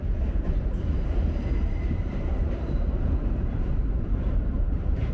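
New York City subway train running, heard from inside the car: a steady loud rumble, with a faint high wheel squeal a little past a second in.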